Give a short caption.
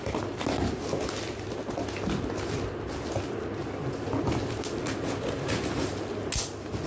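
Bubble wrap and plastic packaging film crinkling and crackling as it is handled and cut open with scissors, with irregular sharp snaps and rustles throughout.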